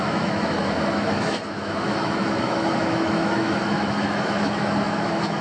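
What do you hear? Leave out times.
Volvo FH16 750 log truck's 16-litre straight-six diesel running steadily while it drives the hydraulics of its loading crane, which is being folded away.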